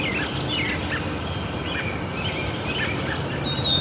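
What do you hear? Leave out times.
Many wild songbirds chirping and singing together, a dense overlapping chorus of short notes and trills, over a faint steady low hum.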